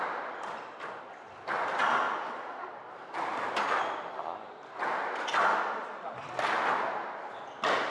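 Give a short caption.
A squash rally.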